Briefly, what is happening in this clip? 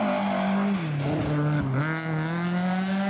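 Rally car engines at full throttle on a snow stage, two passes in a row. First a Subaru Impreza pulls hard with its pitch climbing steadily.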